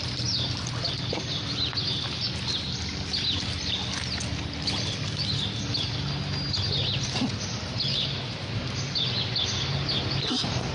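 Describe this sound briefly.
Small birds chirping in short repeated calls over a low steady hum.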